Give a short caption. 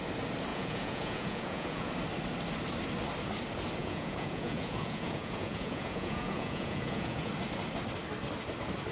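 Chu-Kuang Express passenger coaches passing a station platform: a steady, loud rumble of wheels running on the rails.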